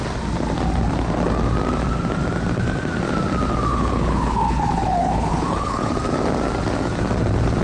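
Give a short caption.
An emergency-vehicle siren wailing.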